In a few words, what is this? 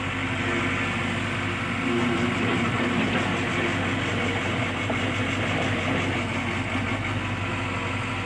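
excavator engine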